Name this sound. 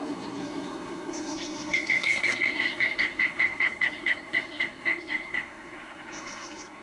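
outboard motor, eagle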